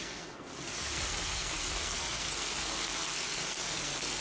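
Sliced onions sizzling in hot mustard oil in a wok, a steady frying hiss. It drops away briefly about half a second in, then comes back and holds steady.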